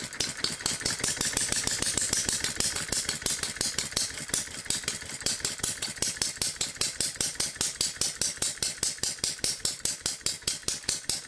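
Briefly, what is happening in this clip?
Philip Duclos 'Odds n Ends' model hit-and-miss engine.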